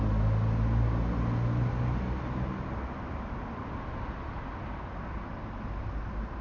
while windows are open, Maribor, Slovenia - owls, night crickets, traffic